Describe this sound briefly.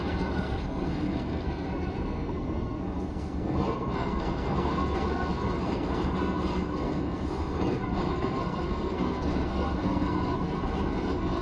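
Diesel railway crane's engine running steadily while it hoists railway wheelsets, with scattered light metallic clicks and clanks.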